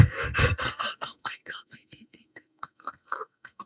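A short spoken exclamation, then soft, irregular mouth clicks and breaths close to a microphone.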